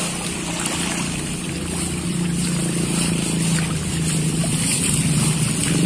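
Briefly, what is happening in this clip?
Water splashing and churning as a dense school of patin (pangasius catfish) thrash at the pond surface in a feeding frenzy, with a few sharp splashes.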